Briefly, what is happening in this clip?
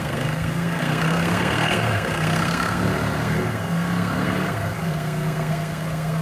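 Road traffic.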